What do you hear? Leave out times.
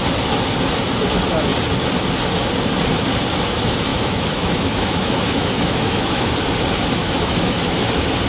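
A large waterfall's falling water, a loud, steady rushing noise that does not change.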